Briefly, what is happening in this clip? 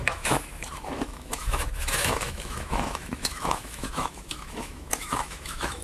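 Close-miked crunching of shaved ice being bitten and chewed: a quick run of sharp crackles and crunches.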